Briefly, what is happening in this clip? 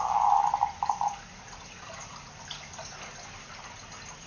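Zebra dove (perkutut) calling.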